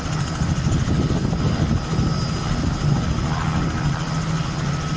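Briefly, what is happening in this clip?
Light helicopter's engine and main rotor running steadily on the ground.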